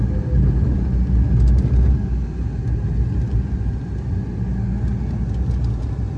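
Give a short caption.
Steady low road rumble and engine hum inside a moving car, its tyres running over tarmac.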